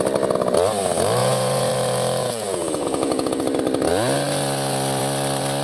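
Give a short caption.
New Perla Barb 62cc two-stroke chainsaw running and cutting small sticks, its revs rising and falling over and over.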